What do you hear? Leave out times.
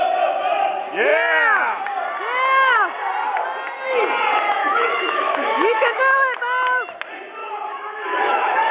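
Spectators at a wrestling match shouting encouragement, several voices yelling over one another in bursts.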